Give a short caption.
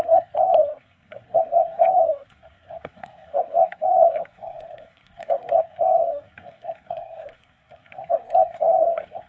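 Spotted dove cooing over and over.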